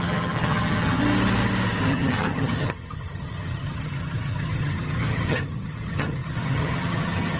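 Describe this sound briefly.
Case 580K backhoe's Cummins diesel engine running as the loader bucket pushes brush.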